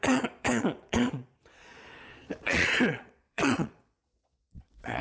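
A man coughing hard in a run of short hacks, a pause, then a few more coughs, the last one fainter near the end: a chesty cough from a heavy flu.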